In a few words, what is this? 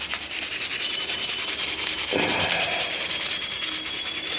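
wire brush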